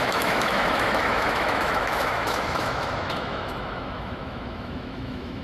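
A congregation applauding in a reverberant church, the clapping thinning out and dying away over the few seconds.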